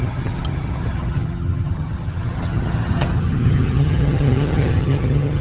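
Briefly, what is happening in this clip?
A1 class tram running along street track, heard from inside the rear cab.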